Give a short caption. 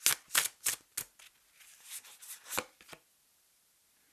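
A tarot deck being shuffled by hand.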